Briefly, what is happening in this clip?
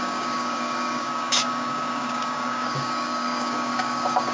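Computer keyboard typing in short bursts of quick clicks over a steady faint hum.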